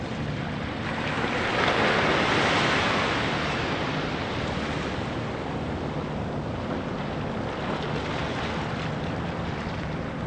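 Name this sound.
waves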